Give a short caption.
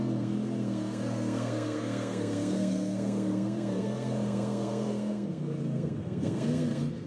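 Mud-bogging pickup truck's engine revving hard at high rpm while churning through a mud pit.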